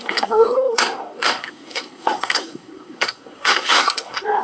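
Sheet-metal gate and its fastening being handled to open it: irregular sharp metallic clicks and knocks, the loudest about a second in, half a second later, and near the end.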